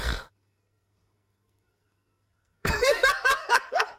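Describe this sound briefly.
A man lets out a sharp exhale.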